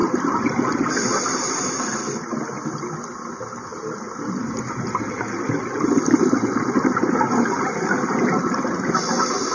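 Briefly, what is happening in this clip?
Scuba diver's open-circuit regulator breathing underwater: a short high hiss on each inhalation and a longer rush of bubbles on each exhalation, about four breaths in a slow, even cycle.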